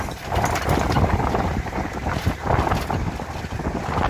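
Wind buffeting the microphone: an uneven, gusting low rumble with scattered knocks.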